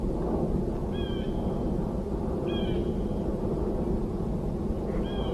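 A bird calling three times, each a short mewing note of about half a second: about a second in, near three seconds, and near the end, over a steady low background rumble.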